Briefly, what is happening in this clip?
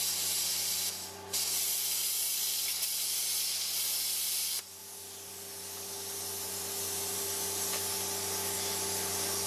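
Plasma cutter hissing steadily as its torch cuts along old welds in a steel tank hull, over a steady hum.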